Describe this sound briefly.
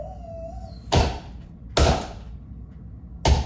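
Sharp knocks and snaps as an LED retrofit insert is pushed and slapped up into a ceiling recessed can light.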